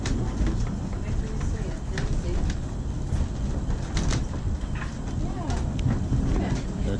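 Steady low rumble of the Duquesne Incline's cable-hauled funicular car riding down its rails, heard from inside the car, with scattered clicks and knocks from the running gear.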